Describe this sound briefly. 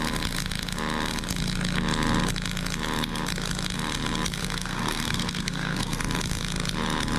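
MIG welding arc from a YesWelder DP200 with pulse mode on: a steady, loud crackle with a low buzz under it, running unbroken while the bead is laid. This pulse setting throws lots of spatter.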